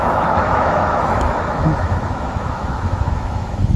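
A vehicle driving past on the road, its tyre and engine noise a steady rush that fades away over a few seconds.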